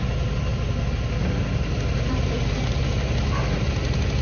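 Car engine idling steadily, cutting in suddenly at the start.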